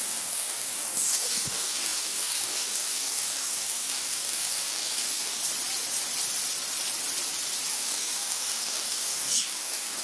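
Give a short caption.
Steady hiss of rain and floodwater running over a road, even and unbroken.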